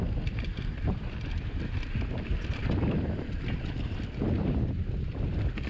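Wind buffeting the microphone of a Scott Spark 950 full-suspension mountain bike rider, with the tyres rolling over a dirt and leaf-covered trail. Scattered short clicks and rattles sound throughout.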